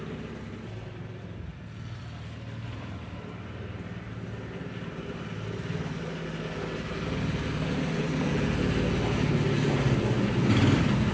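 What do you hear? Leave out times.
Air-cooled 7-horsepower engine of a Snowdog Compact tracked snow machine running.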